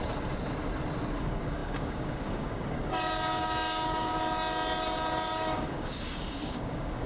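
Diesel locomotives passing close by, engines and wheels rumbling, with one long horn blast of several tones together starting about two and a half seconds in and lasting about two and a half seconds. A brief hiss follows.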